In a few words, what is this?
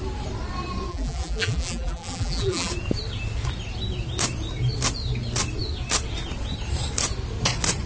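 knife cutting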